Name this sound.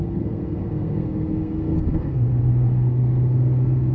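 car engine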